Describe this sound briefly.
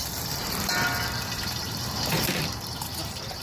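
Fresh Thai basil sizzling steadily in hot olive oil in a wok.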